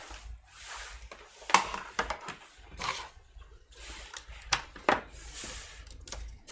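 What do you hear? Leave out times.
Irregular clicks, knocks and rustling from cables being unplugged and an all-in-one PC being handled.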